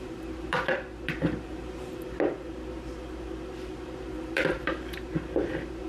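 A metal fork clinking against a serving bowl and the taco shells as shrimp is scooped out: several sharp clinks about half a second in, one near the middle, and a cluster past the middle. Underneath runs a steady low hum.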